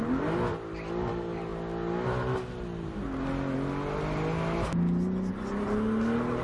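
BMW M4 G82's twin-turbo inline-six through a full titanium valved cat-back exhaust, accelerating hard. Its pitch climbs, drops at an upshift about two and a half seconds in, then climbs again, with a brief sharp crack about four and a half seconds in.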